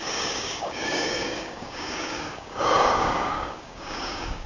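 A person breathing close to the microphone, a series of heavy breaths and sniffs, the loudest about three seconds in.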